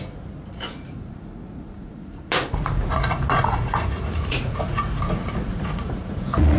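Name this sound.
power tool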